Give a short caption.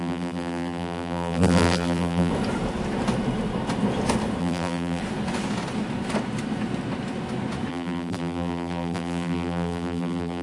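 Tram running along its track, heard from inside the car.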